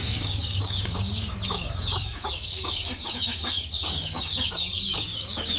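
Many birds chirping in quick, high, falling notes, the calls overlapping almost without pause, over a steady low rumble.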